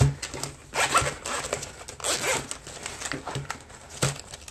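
Zipper of a zip-around budget binder being unzipped in several short pulls.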